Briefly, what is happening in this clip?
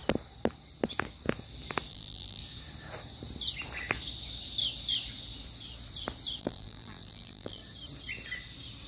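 Steady, high-pitched chorus of insects, crickets or cicadas, with scattered short bird chirps.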